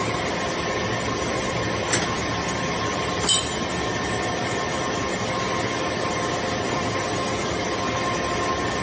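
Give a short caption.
Hydraulic metal-chip briquetting press running, with a steady hum from its electric motor and hydraulic pump.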